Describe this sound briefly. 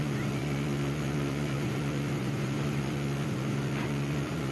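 Steady drone of a riverboat's diesel engine running at cruising speed, with water rushing along the hull.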